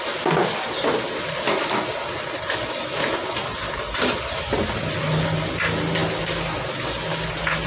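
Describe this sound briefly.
A wooden spoon stirring crab and shrimp in an aluminium pot, with scattered clacks and knocks against the pot.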